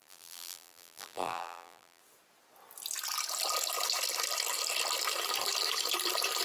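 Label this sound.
running water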